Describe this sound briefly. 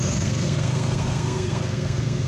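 Steady low engine hum of a motor vehicle running nearby.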